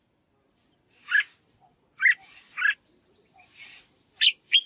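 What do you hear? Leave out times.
Red-whiskered bulbul singing.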